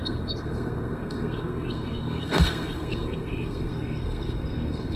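Golf club swung through and striking the ball off the tee: a brief swish, then one sharp crack about two and a half seconds in. Small birds chirp throughout.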